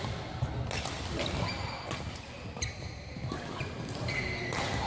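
Badminton rackets striking a shuttlecock in a fast doubles rally: about six sharp cracks at uneven intervals of half a second to a second. A court shoe squeaks on the floor near the end.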